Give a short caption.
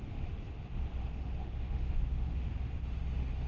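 Cabin noise inside a moving KMB bus at road speed: steady low engine and tyre rumble, with a few faint clicks or rattles.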